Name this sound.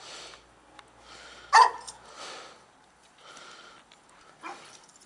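dog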